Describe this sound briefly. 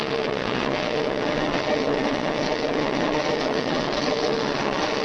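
Type-bar line printer of an IBM 1440 data processing system running a print job.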